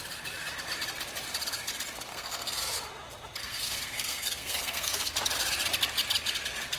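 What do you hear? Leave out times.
Small toy radio-controlled trucks running over grass and patio stone: the high-pitched whir and gear chatter of their motors, rising and easing off as they speed up and slow, dropping away briefly a few times.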